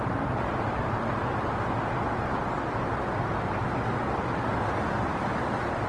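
Steady outdoor background noise, an even rumble and hiss with a low hum underneath, with no distinct event standing out.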